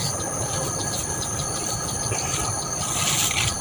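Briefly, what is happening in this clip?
Insect chorus, a steady high-pitched trilling.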